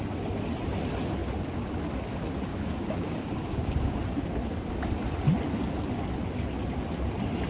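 The Ganges running fast and turbulent: a steady rushing of water. A short rising chirp sounds about five seconds in.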